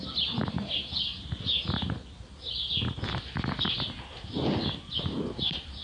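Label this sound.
bird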